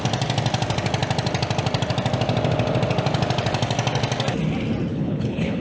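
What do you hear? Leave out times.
Construction machinery running.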